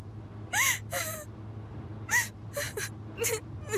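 A girl crying, with repeated short gasping sobs and whimpers, over a steady low hum of a van's cabin.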